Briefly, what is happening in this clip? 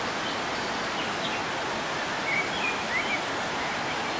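A swollen river in flood rushing over granite rapids: a steady, even rushing noise.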